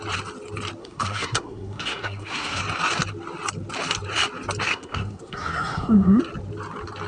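Soft scraping, rustling and light clicks of handmade soap flowers and leaves being handled as a small wicker basket bouquet is turned on a cloth-covered table. A short hummed 'hm' comes about six seconds in.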